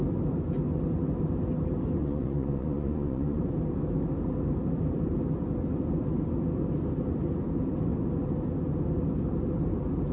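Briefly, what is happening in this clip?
Steady cabin noise of an Airbus A320neo in flight: its Pratt & Whitney PW1100G geared turbofan engines and the airflow make an even, low-pitched rush with a faint steady hum above it.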